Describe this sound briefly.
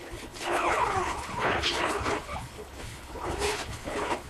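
Young spitz puppies whining, several separate calls that bend and fall in pitch.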